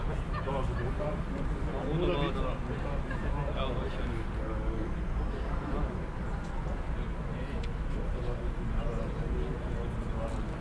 people waiting and talking at the rail track, train passing by, a female anouncement, a train drives in and stops at the station
soundmap d - social ambiences and topographic field recordings